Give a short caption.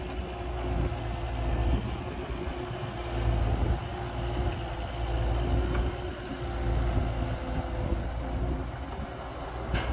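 Heavy diesel earthmoving machinery, an excavator and a dump truck, running steadily with a deep rumble and a constant engine hum.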